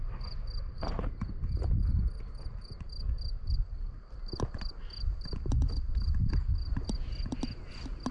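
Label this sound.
cricket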